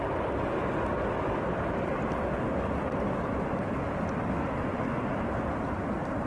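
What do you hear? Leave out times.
Twin-engine jet airliner on final approach, its jet engines making a steady rushing noise that slowly fades and grows duller as it flies away.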